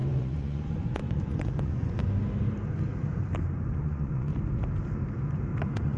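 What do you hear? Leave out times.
Steady engine and tyre noise of a car driving on the highway, heard from inside the cabin, with scattered light clicks and knocks.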